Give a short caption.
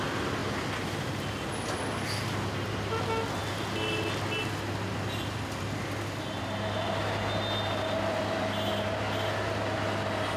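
Busy road traffic, with cars, motorbikes and auto-rickshaws passing and short horn toots now and then.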